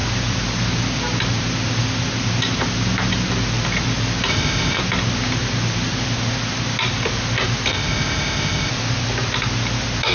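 Light, scattered ticks and clicks of a small screwdriver working the span adjustment on a gas analyzer's front panel, the sharpest near the end, over a steady low hum.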